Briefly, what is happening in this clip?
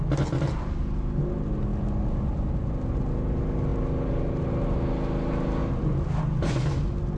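Ford Mustang GT's 5.0 Coyote V8 running at a steady cruise through long-tube headers, an X-pipe and no mufflers, heard inside the cabin.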